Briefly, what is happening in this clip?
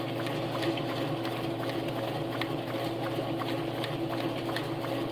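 Secap T2000 tabbing machine running steadily as it feeds and tabs sheets: an even motor hum overlaid with many quick, light clicks from the feed and rollers.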